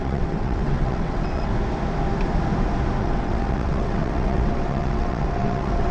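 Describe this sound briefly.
Steady drone inside a semi-trailer truck's cab at motorway speed: diesel engine and tyre-on-road noise.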